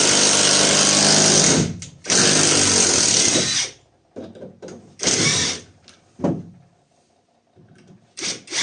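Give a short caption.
Catpower 4226 cordless impact wrench, fitted with a screwdriver bit, drives a long Buldex screw into hard wood.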